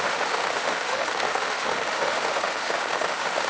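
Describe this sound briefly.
Rain falling on gravel and plants.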